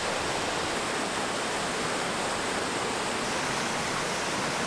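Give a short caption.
Small waterfall's water rushing in a steady, even roar of noise.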